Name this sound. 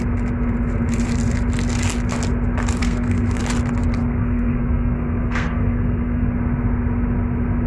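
food handling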